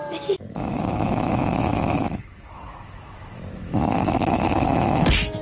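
A short falling pitched sound at the very start, then a dog snoring: two long, loud snores with a quieter breath between them.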